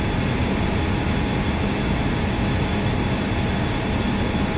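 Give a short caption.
Steady hum and rush of a JFK AirTrain car standing at a station platform, heard from inside the car.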